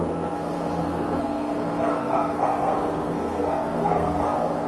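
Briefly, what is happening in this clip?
A dog yipping and whimpering over a steady, low engine-like drone.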